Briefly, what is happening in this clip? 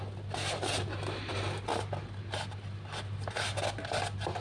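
Cardboard toilet-paper tube worked by hand: fingers squeeze, flatten and crease it, with scraping and rubbing of skin on cardboard and many small crackles as it buckles. A steady low hum runs underneath.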